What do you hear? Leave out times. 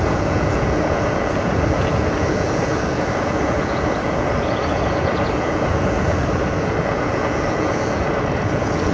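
Segway Ninebot Max G2 electric kick scooter riding along a paved trail: a steady low rumble from the tyres and moving air, with a faint thin whine above it.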